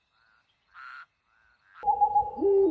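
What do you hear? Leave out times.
A string of short nature recordings cut one after another.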